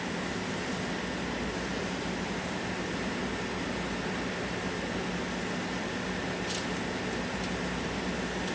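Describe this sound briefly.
Two-speed ventilation motor of a vapor degreaser's lip exhaust running, a steady rush of air drawn into the exhaust slot.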